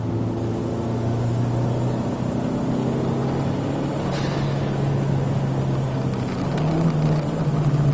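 Cabin sound of a Toyota MR2 Turbo's turbocharged four-cylinder engine pulling on track. Its pitch rises about three-quarters of the way through and drops back just before the end.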